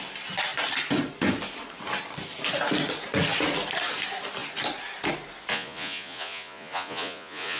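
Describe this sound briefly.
Baby laughing in repeated bursts of giggles and belly laughs.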